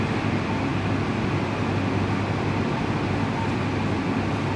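Steady low machine hum with a rushing noise over it.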